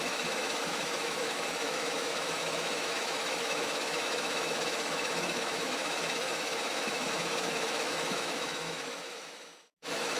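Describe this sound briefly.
A steady mechanical whir with a hiss and a few faint constant tones, running evenly without a break.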